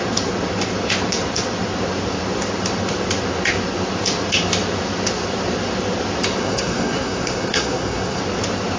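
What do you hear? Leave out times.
Irregular small wet clicks and smacks of hands working sticky raw ladyfish meat into a patty in a glass bowl, over a steady low hum.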